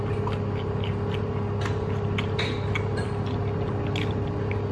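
Close-up eating sounds from a mouthful of rice and chili tempeh eaten by hand: scattered small clicks and smacks of chewing and fingers in the rice. They are thickest in the middle of the stretch, over a steady low hum.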